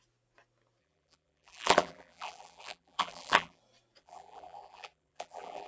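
A card-stock box knocked against a tabletop as it is handled and set down, with two sharp knocks about two and three and a half seconds in. After that comes a bone folder rubbing along the card's folds: a soft scraping in short strokes.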